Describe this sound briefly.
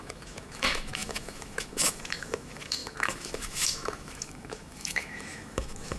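Close-miked eating: biting, crunching and chewing in short irregular bursts with sharp clicks.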